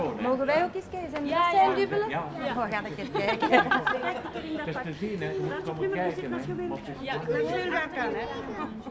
la brocante de hal / Hal flea market / World listening day
Halle, Belgium